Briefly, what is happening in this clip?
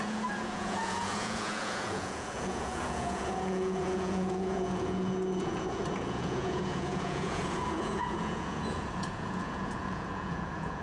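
Electric street trams running on track, the hum of wheels on the rails mixed with a steady whining tone from the motors.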